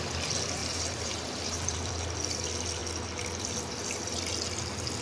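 Water poured in a steady stream into a metal pressure-cooker pot of browned mutton and masala, filling it until the meat is covered before pressure-cooking.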